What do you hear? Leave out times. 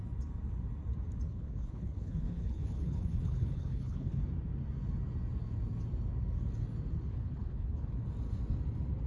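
WPL C34 RC crawler's small electric motor and gears whining, the pitch wavering as the throttle changes, over a steady low rumble.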